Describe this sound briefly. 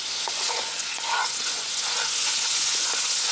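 Bone-in rib-eye steak sizzling and crackling in hot fat in a frying pan, with a wooden spatula pressing and scraping it against the pan.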